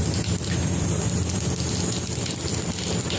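Cumin seeds sizzling in hot oil in a kadhai as the tadka (tempering) starts: a steady, rain-like hiss full of fine crackles.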